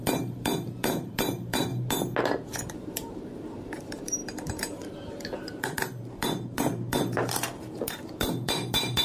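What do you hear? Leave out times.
Small hammer tapping a steel flat bar held in pliers on a steel anvil block, bending it into a curved door-latch piece.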